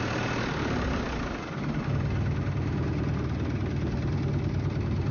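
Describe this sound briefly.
Thai longtail boat's engine running steadily and loudly under way.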